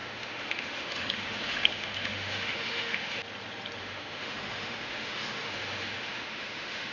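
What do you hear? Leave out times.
Olive oil sizzling in a frying pan as fresh spinach is dropped onto frying sardines and cherry tomatoes.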